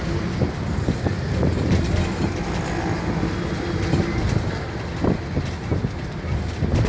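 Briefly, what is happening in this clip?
Vehicle ride noise while travelling along a road: a steady rumble of engine, tyres and wind, with frequent rattles and knocks.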